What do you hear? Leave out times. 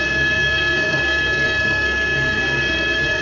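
News helicopter's turbine engine and rotor running steadily: a continuous mechanical drone with several high whining tones held at one pitch.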